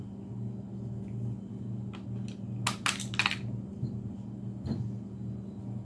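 A quick run of four or so sharp clicks about three seconds in, then a single click near the end, from the parts of a field-stripped pistol frame being handled and worked.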